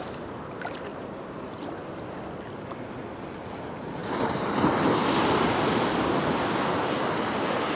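Surf washing around the shallows, quiet at first, then growing louder about three and a half seconds in as a wave breaks and runs in, and staying at that level.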